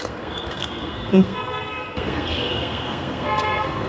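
Road traffic with a steady rushing noise, and a vehicle horn tooting twice, once around the middle and again near the end. A short 'hmm' from a man about a second in.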